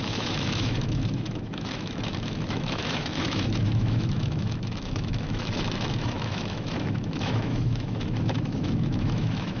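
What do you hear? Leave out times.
Rain falling steadily, with wind gusting into a low rumble that swells and eases.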